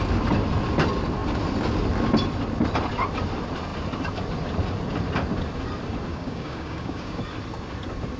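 Narrow-gauge steam train of locomotive 99 516 rolling slowly along the track, with a few sharp wheel clicks over rail joints at uneven intervals in the first half. Its running rumble fades steadily as the train slows on its approach to a halt.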